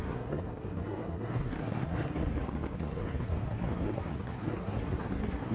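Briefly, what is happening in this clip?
Wind buffeting the microphone of a motorcycle riding at road speed, with the bike's engine running steadily underneath.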